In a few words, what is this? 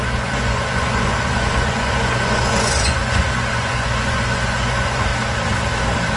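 mechanical hum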